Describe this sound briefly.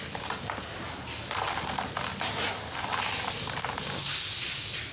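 Dry cement chunks crushed and crumbled by hand: gritty crunching with many sharp crackles as pieces snap, and crumbs pattering onto loose powder.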